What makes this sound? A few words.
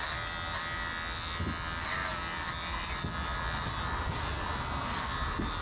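hair clippers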